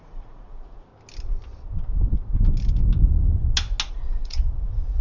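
Click-type torque wrench being ratcheted and pulled on an LS1 cylinder head stud nut, tightening ARP head studs on the 50 ft-lb pass: several sharp clicks, the loudest a little under four seconds in, over a low rumble that starts about a second in.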